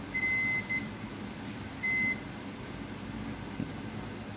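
Multimeter continuity beeper sounding as the probes touch across line L2 on a circuit board: a half-second beep about a third of a second in, a short blip just after, and another beep about two seconds in. The beeps show that the line has continuity and is not open.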